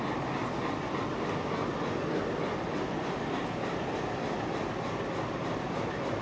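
Indian Railways broad-gauge diesel locomotive passing close alongside the platform: its engine running and its wheels on the rails make a steady noise that does not let up.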